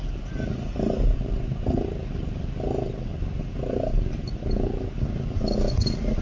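Domestic cat purring softly, with two sharp clicks near the end.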